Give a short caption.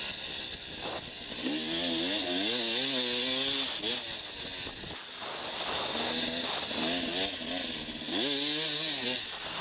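Motorcycle engine revving up and falling back again and again, its pitch wavering quickly as it runs, over a steady hiss.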